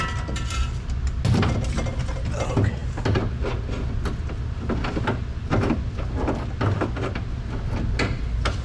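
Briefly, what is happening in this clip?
Ratchet wrench being worked back and forth on a car's rear bolts, clicking in short bursts, mixed with metallic knocks of the socket and tools.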